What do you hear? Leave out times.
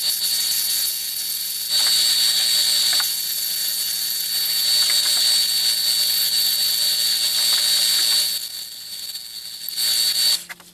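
Metal-working lathe running with a steady high whine as it turns a wooden blank.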